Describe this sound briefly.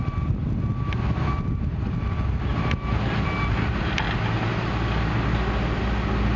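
Diesel engines of John Deere backhoe loaders running steadily under load, with a reverse alarm beeping in three separate stretches as a machine backs up.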